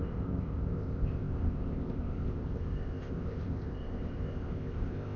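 Steady low rumble of open-air ambient noise, with no distinct events.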